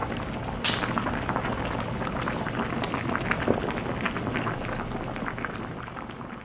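Spicy rockfish stew (ureok maeuntang) bubbling at a rolling boil in a wide pan, a busy stream of small pops and bursting bubbles. There is a sharp clink about half a second in, and the bubbling fades toward the end.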